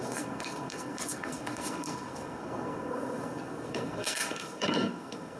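A wooden stir stick scraping and clicking against plastic containers as thick white paint is scraped from a small jar and stirred in a clear plastic tub. The loudest sound is a single sharp plastic knock about four and a half seconds in.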